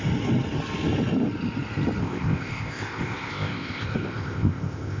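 Diesel engines of a Kubota DC-105X rice combine harvester working through lodged rice, with a tracked grain carrier running nearby. The running noise is steady, and a low hum grows stronger about halfway through.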